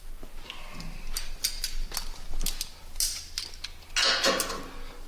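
Hand ratchet wrench clicking in quick, uneven runs as bolts are loosened on a truck's front bumper bracket, with a short rasping burst about four seconds in.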